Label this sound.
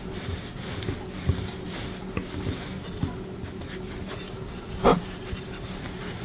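rolling pin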